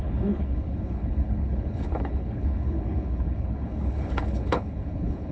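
Steady low rumble, with light clicks and taps from hands handling floured eggplant slices on a cutting board: once about one and a half seconds in and a few more around four seconds in, the last the sharpest.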